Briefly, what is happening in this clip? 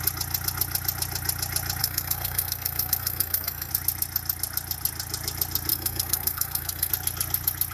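Mitsubishi 1.8 GDI 4G93 inline-four engine idling, with a regular sharp ticking.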